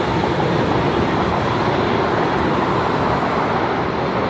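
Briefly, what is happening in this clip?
Boeing 767 airliner's jet engines running steadily as the aircraft rolls past on the ground, the sound slowly fading as it moves on.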